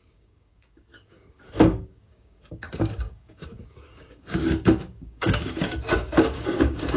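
Steel cover panel of a Suffolk Super Colt cylinder mower being worked loose and lifted off the frame: a knock, a few light clicks, then a run of irregular metal scraping and rubbing in the second half.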